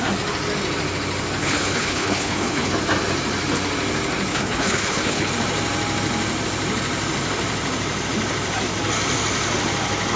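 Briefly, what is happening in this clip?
Komatsu PC200-8 excavator's diesel engine running steadily.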